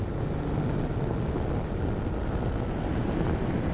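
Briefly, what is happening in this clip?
Yamaha Tracer 900 GT three-cylinder motorcycle cruising at a steady speed, its engine running under a steady rush of wind noise over the camera microphone.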